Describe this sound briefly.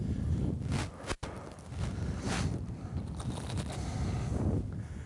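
Footsteps and rustling in dry grass, in uneven scuffs.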